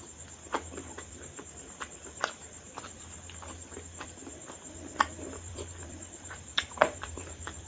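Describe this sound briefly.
Close, quiet eating sounds: chewing with scattered sharp mouth clicks and smacks as rice and chicken are eaten by hand.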